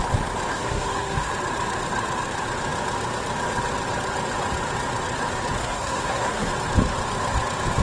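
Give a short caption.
Mitsubishi Adventure's gasoline engine idling steadily with the air conditioning on while it warms up, with a slight shake at idle that the mechanic judges normal.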